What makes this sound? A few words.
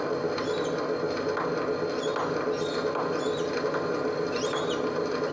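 phonograph record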